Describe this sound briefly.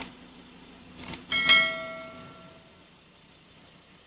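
Hard plastic cracking and snapping under a slowly rolling car tyre: clusters of sharp cracks as a plastic toy figure is crushed.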